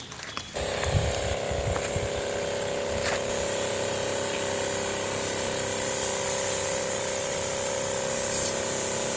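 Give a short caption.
Battery-powered Robot-brand knapsack sprayer running.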